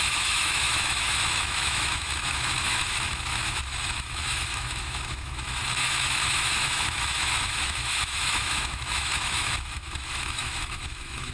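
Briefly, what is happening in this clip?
Mitsubishi Lancer Evo IX rally car driven at speed, heard from a camera mounted on the outside of the body: its turbocharged 2.0-litre four-cylinder engine runs under load under a heavy rush of wind on the microphone. The sound drops away briefly a few times.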